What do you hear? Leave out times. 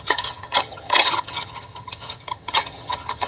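A handful of light, scattered clicks and taps from a snowblower's recoil starter as its pulley is turned by hand in the steel housing, winding the recoil spring one notch tighter so the rope will rewind fully.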